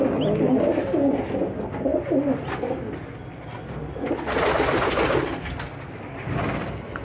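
Pigeons cooing softly, with a brief rustling noise about four and a half seconds in.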